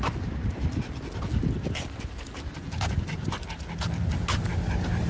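Miniature schnauzer panting steadily while walking on a concrete sidewalk, with a scattered series of sharp light clicks from steps on the pavement.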